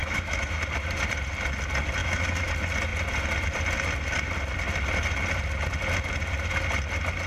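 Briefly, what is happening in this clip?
360 sprint car's V8 engine running under race load on a dirt oval, heard from inside the open cockpit as a steady, loud drone.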